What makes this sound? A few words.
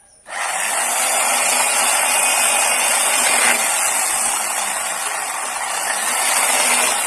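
chainsaw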